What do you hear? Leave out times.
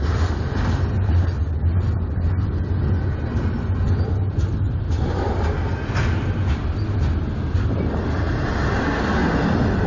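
Double-stack intermodal freight cars rolling past on the rails: a steady low rumble of steel wheels on track, broken by many short clicks and clanks.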